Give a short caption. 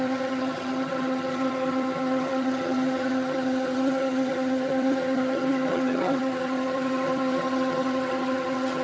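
A loud, steady machine hum: one low note with a regular pulse and a row of higher overtones above it, running without a break.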